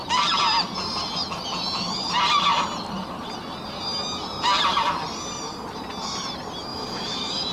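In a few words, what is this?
goose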